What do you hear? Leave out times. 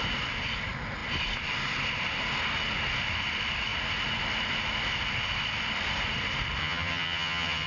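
High-performance powerboat running at speed through choppy water: a steady, loud rush of engine noise mixed with wind over the deck-mounted microphone.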